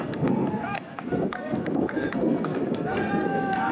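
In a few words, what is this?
voices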